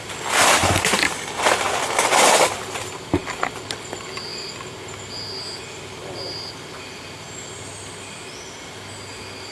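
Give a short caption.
Forest ambience: a steady, high insect drone with several runs of short, high chirping bird notes.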